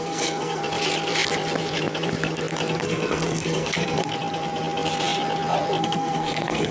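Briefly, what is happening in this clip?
Pot of hot water with chicken pieces on the stove.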